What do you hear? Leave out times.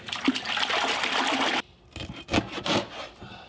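Squirrel meat sizzling in a steel pot on an electric stove.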